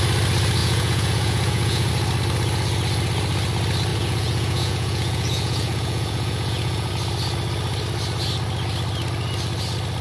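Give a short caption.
Single-cylinder diesel engine of a two-wheel power tiller running steadily under load as its cage wheels churn through flooded paddy mud.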